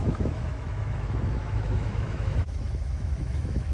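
Open safari jeep driving over a dirt forest track, heard from on board: a steady low engine and road rumble with wind on the microphone and a few short knocks from the vehicle jolting over the ground.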